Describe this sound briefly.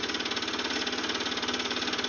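Sieg X2.7L milling machine face-milling an annealed cold-rolled steel block with a homemade insert face mill.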